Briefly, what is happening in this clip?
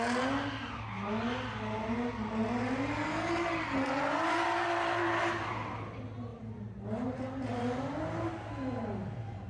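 A car engine revs up and down over and over while the tires screech and skid on the pavement, the sound of a car spinning donuts in its own tire smoke.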